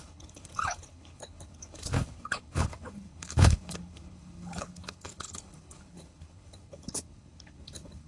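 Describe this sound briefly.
A rainbow lorikeet hopping about a bowl of water on a wooden floor: a scatter of sharp taps and knocks, a few of them loud, with short squeaky chirps from the bird in between.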